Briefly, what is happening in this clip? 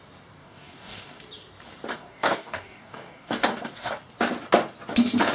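Plastic sheeting rustling and small steel parts clinking as nuts, washers and lock washers are handled around a gearbox casing.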